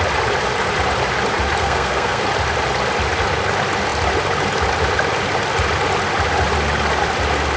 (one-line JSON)
{"title": "壽豐鄉米棧村, Hualien County - Next to the stream", "date": "2016-12-14 13:51:00", "description": "Next to the stream, Small tribe, The frogs chirp, Dog barking\nZoom H2n MS+XY +Sptial Audio", "latitude": "23.80", "longitude": "121.52", "altitude": "78", "timezone": "GMT+1"}